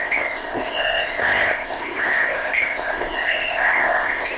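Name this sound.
frog chorus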